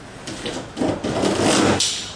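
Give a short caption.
A large shipping case being opened by hand: a string of clicks, knocks and scrapes as the lid is worked loose and lifted.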